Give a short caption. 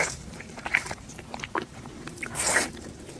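Close-miked eating: bites into a soft cake with black sesame filling and wet chewing.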